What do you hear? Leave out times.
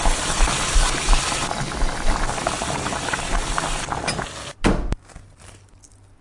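Curry bubbling in a nonstick pot while a wooden spatula stirs through it, with a few sharp knocks of the spatula against the pot.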